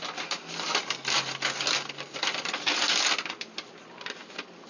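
Crinkling and rustling of a sheet being handled, a quick run of small crackles that dies away about three and a half seconds in.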